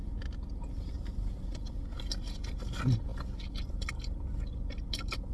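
A person eating glass noodles close to the microphone: faint chewing with small wet mouth clicks, and a short voiced sound with a falling pitch about three seconds in.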